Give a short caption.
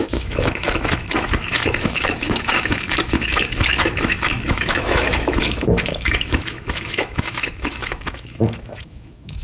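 Close-miked wet chewing of a mouthful of king crab meat.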